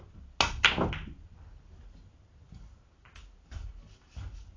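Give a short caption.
Pool cue striking the cue ball with a sharp click.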